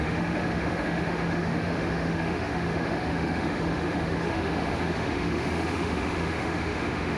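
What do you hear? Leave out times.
Volvo EC480DL excavator's diesel engine running steadily as the machine works.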